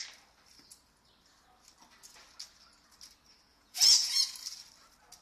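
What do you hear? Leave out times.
A small dog scrabbling and sniffing in dry leaves behind plastic trash carts, with many small scratches and rustles.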